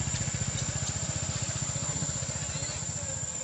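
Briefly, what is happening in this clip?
Small motorcycle engine running at low revs.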